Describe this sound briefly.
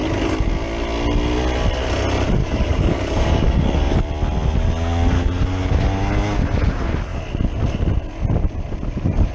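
Aprilia Tuareg Rally 125's two-stroke single-cylinder engine under hard riding, its pitch climbing in repeated rises through the gears and dropping back at each shift, with wind buffeting the microphone.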